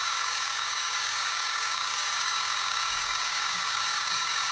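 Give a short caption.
X2 mini-mill running with an end mill cutting a small metal block: a loud, steady machine whine with hiss that holds unchanged throughout.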